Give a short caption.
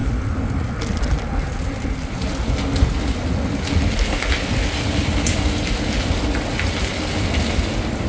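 Mountain bike's knobbly tyres rolling on a concrete path, a steady low rumble.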